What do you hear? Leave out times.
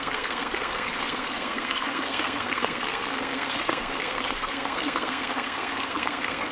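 Cascading waterfall pouring over rocks in a steady rush of water.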